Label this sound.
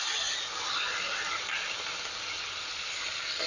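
frying pan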